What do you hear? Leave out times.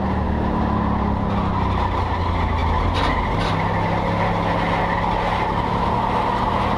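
Loud in-cabin sound of an Enduro stock car's engine at racing speed on an oval. Its pitch climbs steadily along each straight.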